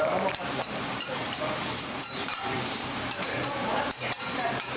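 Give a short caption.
Okonomiyaki and noodles sizzling steadily on a steel teppan griddle.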